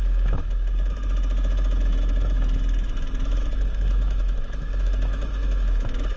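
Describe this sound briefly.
Enduro motorcycle engine heard close up from the bike's onboard camera while it is ridden hard.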